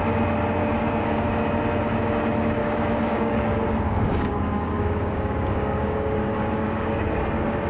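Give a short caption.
Car engine and road noise heard from inside the cabin while driving.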